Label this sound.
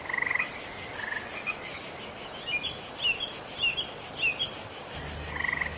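frog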